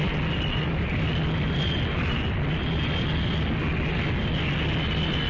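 Steady, loud rumble and hum of a pig farrowing shed, with faint high-pitched squeaks recurring about once a second.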